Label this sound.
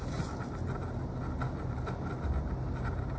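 watch buttons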